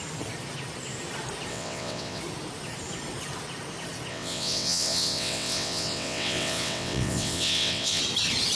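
Birds chirping, with scattered high chirps growing busier from about halfway through, and near the end a short call that rises and falls.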